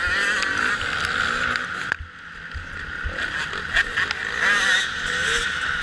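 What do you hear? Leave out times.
Onboard sound of a Kawasaki motocross bike's engine running hard, heard through an action camera mounted on the bike, rising and falling with the throttle and dropping off briefly a few times. Wind rumble and low knocks on the microphone run under it.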